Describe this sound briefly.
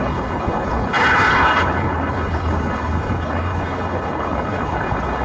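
Road traffic: a steady rumble of vehicles.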